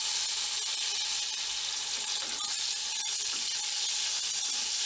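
Diced pineapple sizzling in hot oil in a metal kadai, stirred with a wooden spatula. The frying hiss is steady, with small scrapes and ticks from the stirring.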